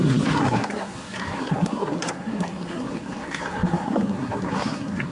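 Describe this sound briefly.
Canoe paddling on choppy water: paddle strokes and water splashing and lapping against the hull, with wind on the microphone.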